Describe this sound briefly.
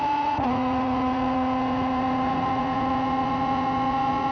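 Four-cylinder track car's engine pulling hard in a high gear, heard from on board, its note climbing slowly and steadily.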